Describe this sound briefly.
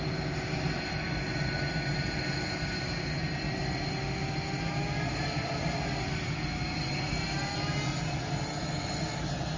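Loud, steady whine and rush of F-5 fighter jets' turbojet engines running on the ground.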